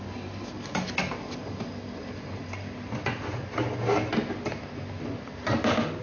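Handling noise from a phone being picked up and held, with fingers over it: scattered clicks and rubbing, rustling bursts, loudest around five and a half seconds in, over a steady low hum.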